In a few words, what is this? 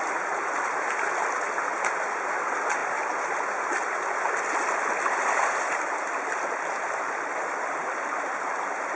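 creek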